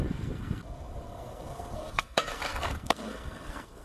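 Skateboard wheels rolling on asphalt with a continuous low rumble. A few sharp clacks of the board come about two and three seconds in, with a rattling stretch between them.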